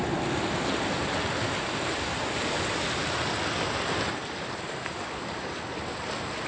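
Steady rushing wind-and-sea ambience, an even noise with no distinct events, which drops slightly in level about four seconds in.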